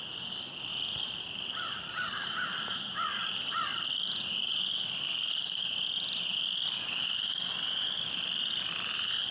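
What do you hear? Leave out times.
A dense chorus of many frogs calling together: a continuous, high-pitched mass of short, rapidly repeated calls.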